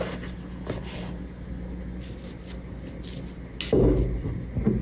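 Light handling noises in a small room: a few faint rustles and scrapes, then one sharper knock about three and a half seconds in, followed by two softer taps, over a faint steady hum.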